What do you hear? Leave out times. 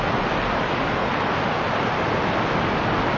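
Steady rain and wind, an even hiss without any distinct drops or gusts.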